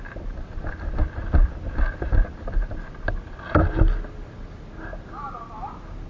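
Footsteps thudding through grass, with clothing and gear rustling and short clicks of equipment as an airsoft player moves. One loud, sharp crack comes near the middle.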